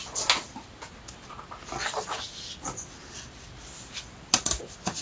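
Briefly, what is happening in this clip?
Sheets of craft paper being handled and sorted: faint rustling and sliding with a few light taps.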